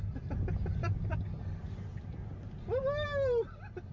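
Steady low road and wind rumble inside a moving Tesla Model 3, an electric car, so there is no engine note. About three seconds in, a person lets out one drawn-out vocal exclamation that rises and then falls in pitch.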